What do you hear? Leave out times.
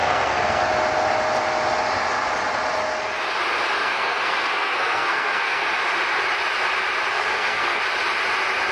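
Airliner jet engines running at high power near a runway threshold: a steady rush with faint whining tones.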